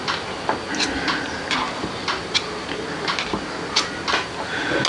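Light, irregular metallic clicks and taps as small valve parts of a Crosman 357 pellet pistol are handled and pressed into the valve body with a tool, with one louder clack near the end.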